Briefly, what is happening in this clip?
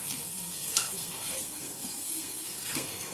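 Pot of rice boiling on the stove, its water bubbling and hissing around a steel container set in it to steam fish.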